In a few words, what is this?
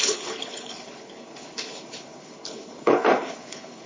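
pouring liquid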